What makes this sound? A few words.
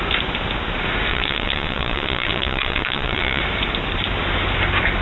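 bolts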